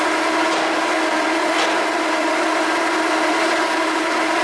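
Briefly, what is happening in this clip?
A ferry's machinery running with a loud, steady hum: one strong low tone with a stack of higher tones above it, unchanging in pitch and level.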